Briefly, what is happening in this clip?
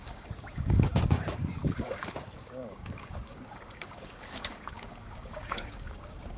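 Water sloshing around people wading waist-deep.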